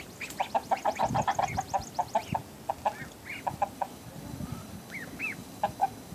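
Chickens clucking in quick runs of short repeated notes, several bursts of about eight a second, with a few higher single calls between them.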